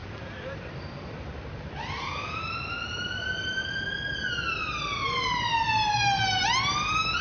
Liverpool Street station, Bishopsgate, City of London, Greater London, Vereinigtes Königreich - Liverpool Street station, London - Street vendors distributing the 'Free Standard'
Liverpool Street station, London - Street vendors distributing the 'Free Standard'. Street cries, traffic, chatter, steps, passers-by, ambulance.
[Hi-MD-recorder Sony MZ-NH900, Beyerdynamic MCE 82]
14 February, 17:09